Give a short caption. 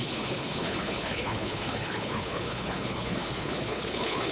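Busy street ambience: motorcycle and auto-rickshaw engines passing, occasional vehicle horn toots, and people chatting in the background.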